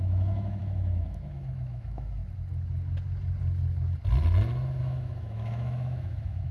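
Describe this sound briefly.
Land Rover Defender Td5 five-cylinder turbo-diesel engine pulling at low speed over rough ground, its revs rising and falling, with a thin high whine that slowly rises in pitch and a few knocks.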